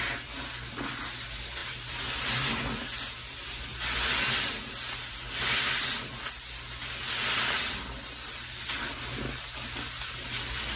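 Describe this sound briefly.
Soapy sponges squeezed and worked in a bucket of pine cleaner suds: wet squishing and the sizzling crackle of suds.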